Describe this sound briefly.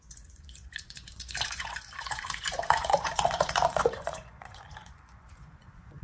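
Wooden whisk swishing and clicking through thin green mint liquid in a glass bowl.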